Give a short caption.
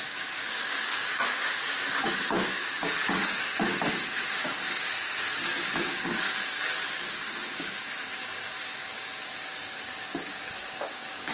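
Chopped tomatoes sizzling as they go into hot oil with frying onions and spices in a frying pan.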